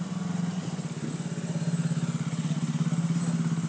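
A vehicle engine running steadily with a fast, even pulsing, growing louder over the first couple of seconds.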